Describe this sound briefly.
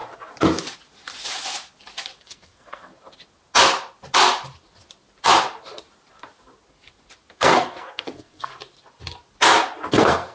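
Staple gun shooting staples through black plastic sheeting into the wooden planter walls.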